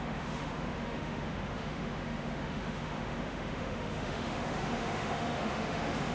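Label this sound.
background rumble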